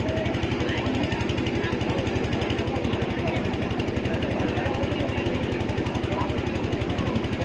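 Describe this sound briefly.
Crowd of spectators chattering.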